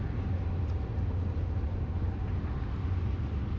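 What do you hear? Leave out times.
A motor running steadily: a deep rumble with several steady tones held above it, unchanging throughout.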